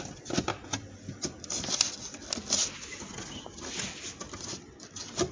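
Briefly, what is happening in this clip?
Hands handling a laser-cut plywood box: scattered light taps, knocks and rubbing of fingers on the wood.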